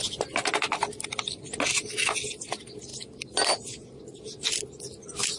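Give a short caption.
Gloved hand pressing and brushing across fine sand: scattered gritty crunches and scrapes.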